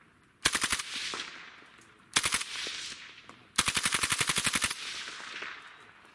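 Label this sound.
rifle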